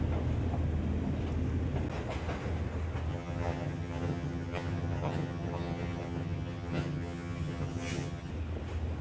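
Train wheels rolling slowly over the track and points, with a steady low drone and irregular clicks and clacks from rail joints. A few brief high wheel squeals cut through, the strongest about eight seconds in.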